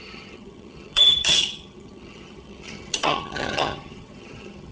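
A tool tapping the glass envelope of a 5R4 rectifier tube to crack it along a scored line: a few sharp clinks, mostly in pairs, the first ringing briefly.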